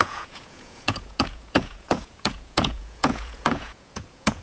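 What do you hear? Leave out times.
Nails being hammered into old wooden pallet boards.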